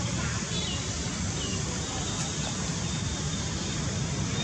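Steady outdoor background noise with a low rumble, and a few faint, short, high bird chirps over it about a second in.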